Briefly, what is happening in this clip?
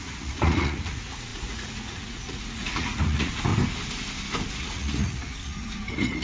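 Dennis Elite 6 bin lorry running while its Terberg OmniDEKA lift handles wheelie bins, with repeated knocks and clunks of bins against the lifter.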